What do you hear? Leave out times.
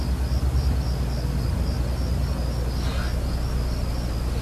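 Night ambience from a horror film's soundtrack.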